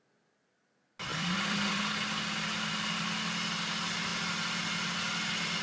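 Electric food processor motor switching on about a second in, spinning up quickly and then running steadily at speed as its blade beats raw eggs.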